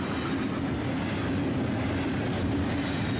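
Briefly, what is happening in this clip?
Double-stack container cars of a freight train rolling past close by: a loud, steady rumble of steel wheels on rail, with repeated clicking as the wheels pass over rail joints.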